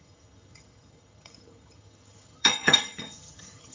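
A kitchen utensil knocking against a stainless steel saucepan: a quick cluster of three or four sharp metallic clinks with a short ring, about two-thirds of the way in, after a quiet start.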